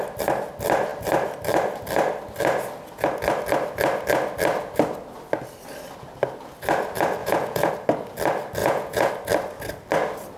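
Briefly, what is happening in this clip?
Kitchen knife slicing a small red onion on a wooden cutting board.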